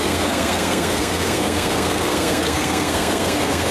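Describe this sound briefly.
Brush-roller potato washing and peeling machine running: potatoes tumbling and scrubbing against the rotating brush rollers under water spray, a steady rushing, splashing noise with a low hum underneath.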